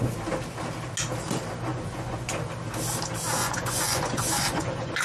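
Bio-Heal Boh cream mist spray bottle sprayed onto the face four times in quick succession, each a short hiss, about two and a half seconds in, over a steady low hum. A short louder sound comes near the end.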